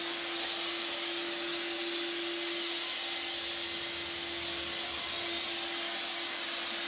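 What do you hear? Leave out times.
Handheld fogger's blower motor running without a break, misting antimicrobial disinfectant: a constant steady hum over a rushing hiss of air.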